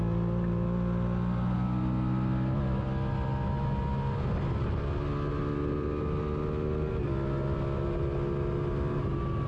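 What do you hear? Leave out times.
Suzuki SV650 race bike's 645 cc V-twin engine heard onboard at racing speed: revs climb and drop back at each upshift.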